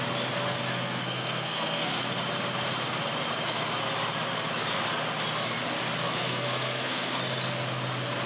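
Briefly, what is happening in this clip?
M4 Sherman tank's engine running steadily as the tank drives slowly along a cobbled street, a very noisy, constant drone.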